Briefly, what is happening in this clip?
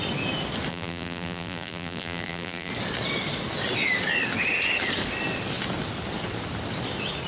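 Wild birds chirping and singing over a faint, steady outdoor background noise.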